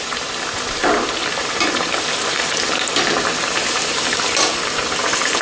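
Chana dal vadas sizzling as they deep-fry in hot oil in a steel kadai, while a wire spider skimmer stirs and turns them, with a few light clicks as it touches the pan.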